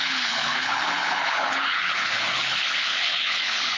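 V8 car's rear tyres spinning and squealing continuously through a smoky burnout while it circles in donuts. The engine note rises and falls over and over as the throttle is worked.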